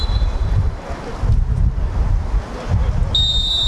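Referee's whistle blown twice, a short blast near the start and a longer, louder blast near the end, over heavy wind buffeting the microphone.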